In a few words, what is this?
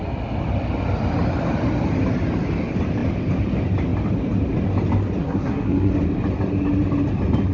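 freight train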